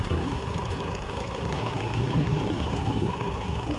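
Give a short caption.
Diesel engine of earth-moving machinery running steadily.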